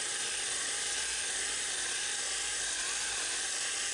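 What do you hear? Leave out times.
8-inch orbital sander with 40-grit paper running steadily against cured short-strand fibreglass body filler, a wavering whine over the grinding hiss of the paper.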